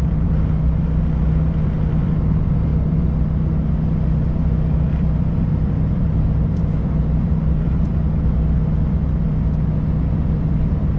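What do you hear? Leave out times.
Volvo FH540 truck's 13-litre inline-six diesel running at a steady cruise, a low, even drone with a constant hum tone and road noise.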